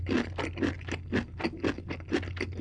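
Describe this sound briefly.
Close-miked eating sounds: a person chewing and crunching mouthfuls of braised pork with rice, kimchi and a lettuce wrap, in a dense run of wet clicks and crunches.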